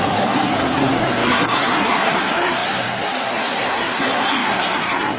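Two drag racing vehicles launching off the start line, engines revving hard. The engine pitch dips and then climbs steeply about one and a half seconds in as they pull away, and drops and climbs again near the end.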